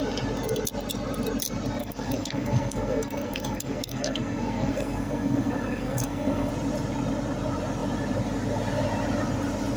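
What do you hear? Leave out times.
Mini excavator engine running steadily.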